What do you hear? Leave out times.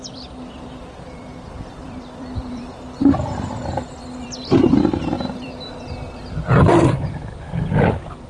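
Gusts of wind rumbling on the microphone in four loud bursts, with small birds chirping high and short and a faint steady hum underneath.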